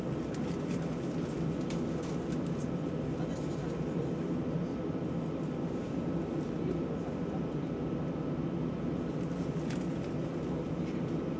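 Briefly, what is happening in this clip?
Steady drone of an Airbus A320's jet engines idling, heard inside the cabin, with a low hum and a faint thin whine; the airliner is standing on the ground waiting for takeoff.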